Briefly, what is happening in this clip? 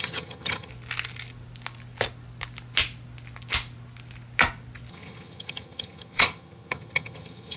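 Clear slime with pink and purple foam beads stretched and squeezed by hand, making a fine crackle of small clicks and pops.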